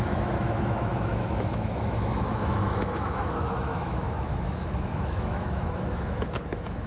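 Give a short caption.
Steady traffic noise from Interstate 80: a constant low hum of cars and trucks passing at highway speed.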